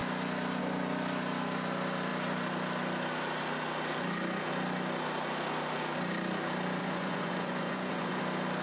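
Pro Force 2500-watt portable generator's small gasoline engine running steadily under a 1500-watt space-heater load, its pitch wavering briefly a few times. It is holding the load well after a carburetor clean.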